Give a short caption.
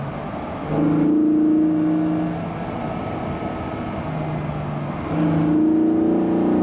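Opel Omega B's 3.2 V6 engine with a Jetex rear silencer and K&N air filter, pulling along the road. Its note rises and falls repeatedly as the car accelerates and eases off.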